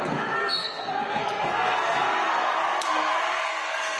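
Basketballs bouncing on a gym floor under a steady murmur of a crowd in a large hall, with a few short high squeaks in the first second and a half.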